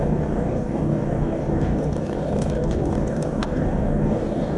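Steady low drone of a fishing boat's engine running, with a few light sharp clicks about two to three and a half seconds in.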